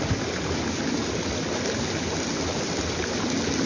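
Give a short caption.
Shallow stream rushing steadily over a small step in its bed, with gusty wind rumbling on the microphone.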